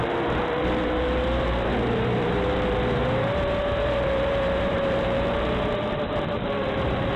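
FPV quadcopter's electric motors and propellers whining, the pitch shifting with throttle: it dips a couple of times, rises about three seconds in, and falls again near the end.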